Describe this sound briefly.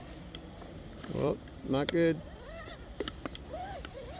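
Small electric RC rock crawler working its motor and gears, a whine that rises and falls with the throttle as it climbs over logs.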